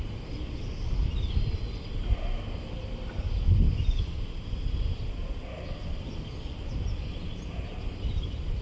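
Outdoor ambience: wind gusting on the microphone as an uneven low rumble, strongest about three and a half seconds in. Over it run a steady high-pitched insect hiss and a few faint, short bird chirps.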